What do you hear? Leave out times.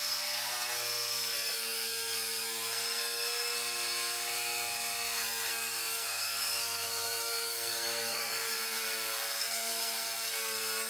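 A handheld corded rotary tool runs at high speed with a high, steady whine that wavers as it cuts into the plastic inner fender skirt.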